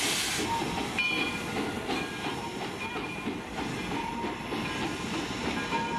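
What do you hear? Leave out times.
Steam locomotive chuffing steadily.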